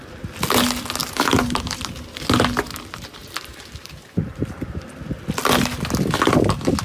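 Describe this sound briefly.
Objects crushed under a car tyre on concrete: sharp crunching cracks in two bouts.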